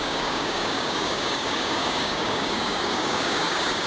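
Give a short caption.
Heavy rain falling in a steady downpour, with water running on a flooding street.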